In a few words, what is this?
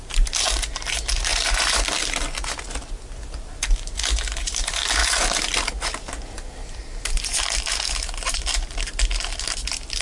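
foil wrapper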